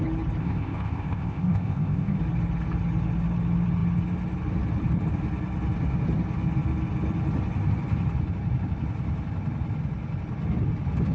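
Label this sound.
truck engine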